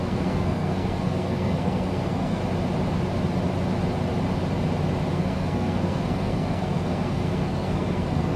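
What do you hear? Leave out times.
Air conditioner running steadily: an even rush of airflow over a low, constant hum.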